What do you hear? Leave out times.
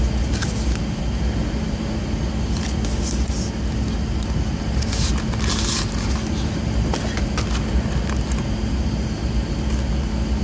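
Clear plastic disc sleeves crinkling and card rustling as discs and a booklet are handled, in scattered short bursts over a steady low hum.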